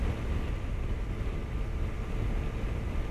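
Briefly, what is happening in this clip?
Motorcycle cruising at a steady speed on the open road: an even engine drone under loud wind rumble on the microphone.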